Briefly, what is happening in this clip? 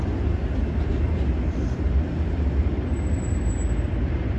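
Diesel locomotive engine running with a steady low rumble.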